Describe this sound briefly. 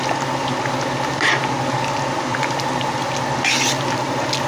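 Spoon stirring a pot of simmering chili beans, with a few short clinks and scrapes against the pot.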